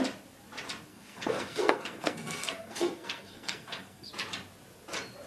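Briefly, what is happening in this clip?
Metal spoon scraping and tapping against the inside of a wooden mortar as thick paste is scraped out, giving a string of short knocks and scrapes.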